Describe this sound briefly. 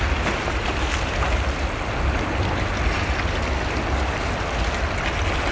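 Strong wind buffeting the microphone as a restless low rumble, over a steady wash of waves.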